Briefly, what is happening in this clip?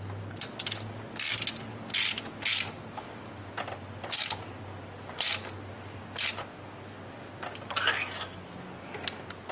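Hand socket ratchet clicking in short bursts while working on the spark plugs of a Toyota Sienna's engine.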